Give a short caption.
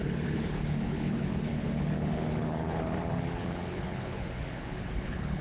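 Minibus engine running under load.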